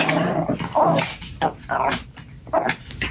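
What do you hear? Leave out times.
Two Pomeranian spitz dogs play-fighting, growling in short bouts.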